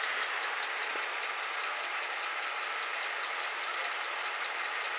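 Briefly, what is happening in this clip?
Steady rushing hiss of wind on a body-worn camera's microphone.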